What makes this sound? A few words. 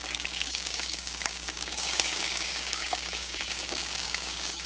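deep frying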